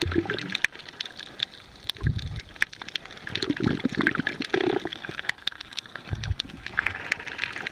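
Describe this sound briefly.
Water heard underwater by the camera over a coral reef: irregular gurgling and sloshing surges over a constant fine crackle of clicks.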